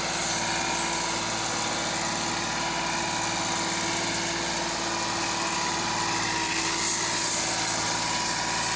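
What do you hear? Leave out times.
Massey Ferguson 260 tractor's three-cylinder diesel engine running steadily under heavy load as it pulls a fully loaded trolley through soft soil.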